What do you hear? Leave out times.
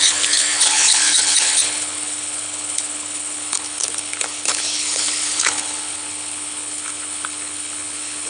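Knife clicking and scraping against crucian carp and a wooden cutting board as the fish are gutted and cleaned.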